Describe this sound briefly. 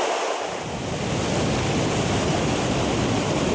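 A shallow rocky river rushing over stones, a steady hiss of water.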